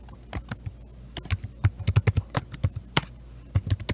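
Typing on a computer keyboard: uneven runs of quick key clicks, thickest in the middle of the stretch.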